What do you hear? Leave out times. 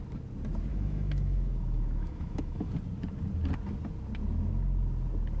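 Low rumble of a car's engine and tyres heard from inside the cabin as the car drives slowly.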